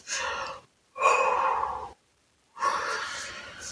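A woman breathing out heavily in three long sighs, about a second apart. It is the nervous breathing of someone whose heart is racing.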